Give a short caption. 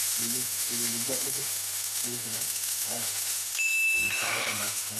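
Small onions sizzling and frying in a pan, stirred now and then.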